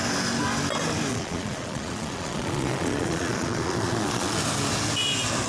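Motor vehicle engine and road noise, continuous, growing louder with more hiss about four and a half seconds in; a few short high-pitched beeps near the end.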